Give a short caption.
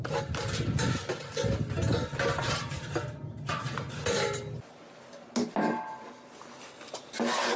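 Stainless-steel washing machine drum being handled and set down: repeated metallic clanks, knocks and rattles of thin perforated sheet metal.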